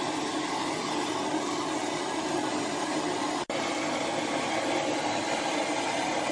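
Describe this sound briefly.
Handheld gas torch burning with a steady hiss, its flame heating the soldered copper joints of an old shower valve to melt the solder so the valve can be taken off.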